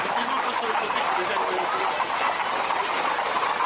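Many horses' hooves clattering on the paved street as a tight pack of Camargue horses moves along, mixed with crowd voices.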